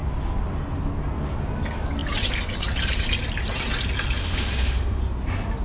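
Leftover soup broth poured from a bowl into a metal funnel drain, splashing and trickling for about three seconds from around one and a half seconds in, over a steady low rumble.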